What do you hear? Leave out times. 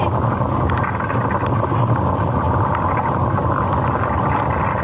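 Luge-style cart rolling fast down a wet paved track: a continuous rumble of wheels on the road mixed with wind on the microphone.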